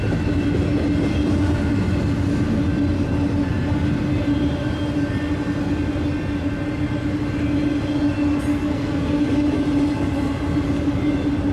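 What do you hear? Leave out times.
Union Pacific double-stack intermodal freight train, its container well cars rolling past at speed: a steady rumble with a constant hum.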